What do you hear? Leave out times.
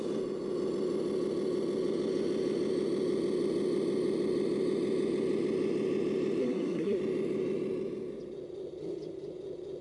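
Radio-controlled 1/14-scale Mercedes-Benz 8x8 truck running loaded, a steady engine-like drone.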